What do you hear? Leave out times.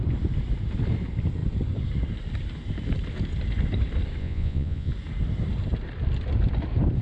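Wind buffeting the microphone over a continuous low rumble of tyres on a dirt trail, with frequent small knocks and rattles, as from a mountain bike riding fast downhill.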